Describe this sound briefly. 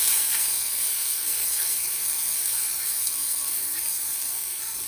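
Chopped onion, pimento pepper, tomato and garlic frying in hot oil in a metal pot.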